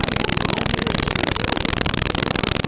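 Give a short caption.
Steady, loud hiss-like static with no distinct events or voices standing out: a badly degraded audio track.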